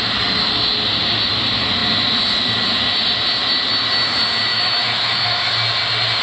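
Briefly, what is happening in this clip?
Boeing 757-300 airliner's jet engines running as it taxies.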